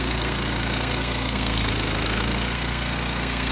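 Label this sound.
sawmill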